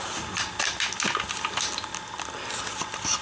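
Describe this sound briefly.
Hard plastic Drake Zecter toy gun being handled and its parts slid together: a scatter of small irregular clicks and rattles.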